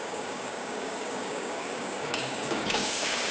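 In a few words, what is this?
laminator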